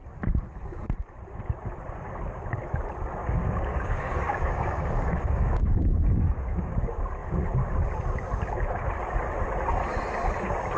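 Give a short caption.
Underwater water noise picked up through a waterproof camera housing: a steady, muffled rush of water moving past.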